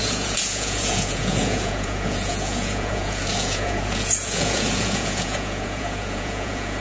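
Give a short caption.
Scissor blade slitting packing tape along the seam of a polystyrene shipping box, in several short scratchy strokes.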